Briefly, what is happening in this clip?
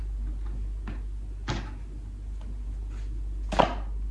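Tarot cards being handled and laid down on a wooden table: a few short taps and slaps of card on card and on the tabletop.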